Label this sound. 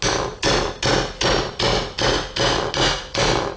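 hammer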